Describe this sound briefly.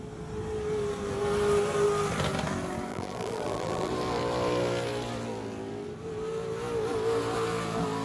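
Short-course off-road race trucks' engines revving hard on a dirt track. Several vehicles pass close in turn, each rising and falling in pitch as it accelerates and lifts off through the corner.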